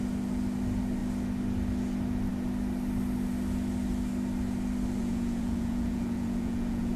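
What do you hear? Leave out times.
Hands massaging a bare back: faint, soft rubbing of palms and fingertips over skin, coming and going in irregular swishes. Under it runs a steady low hum, the loudest thing heard.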